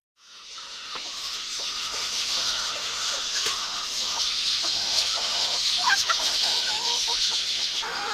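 Chickens clucking, with a few fuller, drawn-out calls near the end, over a steady high-pitched background hiss. The sound fades in about half a second in.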